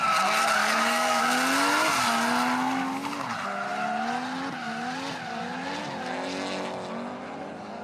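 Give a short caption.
Drift car engine revving hard, its revs climbing and dropping over and over as the throttle is worked through a slide, with tyres squealing throughout.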